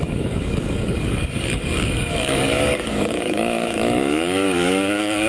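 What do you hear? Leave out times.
Motocross dirt bike engine revving hard and easing off again and again through gear changes, heard from the rider's helmet camera.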